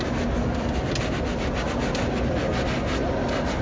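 A sneaker being scrubbed with a brush and foaming cleaner: a fast run of repeated rubbing strokes.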